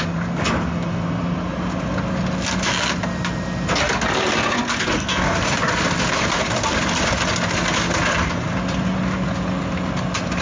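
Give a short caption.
Rear-loader garbage truck's hydraulic packer crushing wooden furniture and debris in its hopper.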